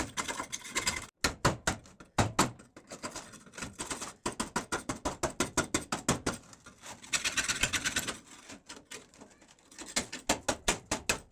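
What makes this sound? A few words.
scraper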